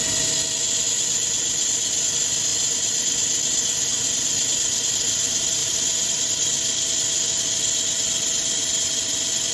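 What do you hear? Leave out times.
A ductile iron roll being turned on a CNC lathe under flood coolant. The cut gives a steady, high-pitched whine with a few held tones.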